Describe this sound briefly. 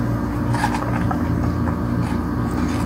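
Husky-schnauzer mix dog chewing and biting a watermelon rind: irregular wet crunches and clicks of teeth on rind.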